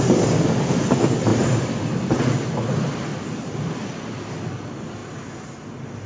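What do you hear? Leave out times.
A train passing close by.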